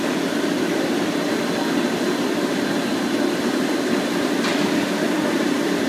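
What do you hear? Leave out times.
HT-25 hood-type commercial dishwasher running a cycle with its hood closed: a steady, even running noise with a faint high whine.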